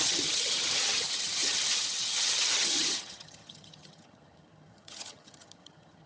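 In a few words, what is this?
plastic bag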